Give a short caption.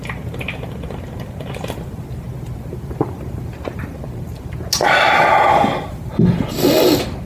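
Mostly quiet, with faint small clicks.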